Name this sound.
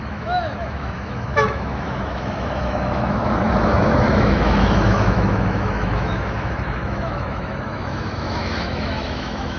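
horn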